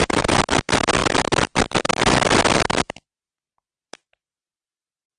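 Loud, harsh burst of static on the audio line, chopped by short dropouts, that cuts off abruptly about two and a half seconds in to dead silence, with one faint click about a second later.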